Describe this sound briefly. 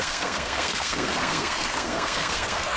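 Legs wading through shallow river water, sloshing and splashing with each stride.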